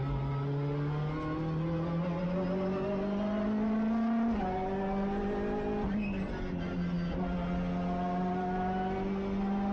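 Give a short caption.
Hyundai Veloster N TCR race car's turbocharged 2.0-litre four-cylinder engine, heard from inside the cabin, pulling hard under acceleration.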